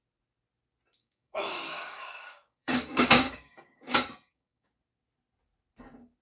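A loaded barbell clanks down onto the metal hooks of squat stands: a cluster of sharp metal clanks that ring briefly, then one more a second later. Before it comes a long, forceful breath out at the end of a set of curls, and there is a faint knock near the end.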